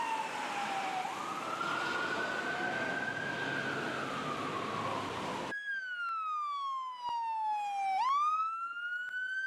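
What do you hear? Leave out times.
Fire truck sirens wailing: the pitch climbs quickly.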